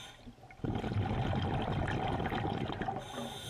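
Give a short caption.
Scuba diver breathing through a regulator, heard underwater: each inhalation hisses through the demand valve and each exhalation bubbles out of the exhaust.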